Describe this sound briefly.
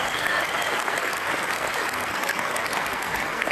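Concert audience applauding in a hall.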